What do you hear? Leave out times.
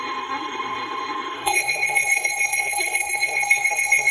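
Midland NOAA weather radio sounding a flash flood warning alert.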